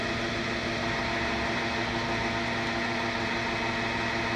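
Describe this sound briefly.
Diesel fuel dispenser pump running with a steady hum while it delivers fuel into a tank.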